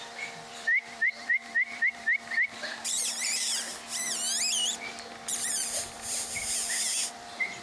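High whistling: a quick run of seven short rising chirps about half a second in, then two longer stretches of loud, wavering high squeaks and warbles, each lasting about two seconds.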